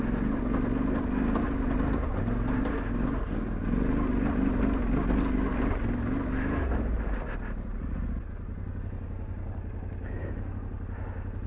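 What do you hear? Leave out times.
Yamaha Ténéré 700's parallel-twin engine pulling on light, varying throttle up a rough cobbled climb, with some clatter from the bike over the stones.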